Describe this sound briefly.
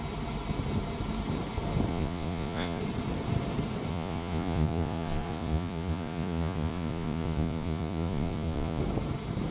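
Wind buffeting the microphone of a bike-mounted action camera while riding at about 20 to 24 mph: a loud, steady rushing rumble.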